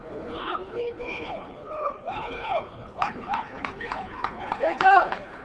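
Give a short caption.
Men's voices shouting short calls across a football pitch, one syllable or word at a time with gaps between, as players set up for a corner kick.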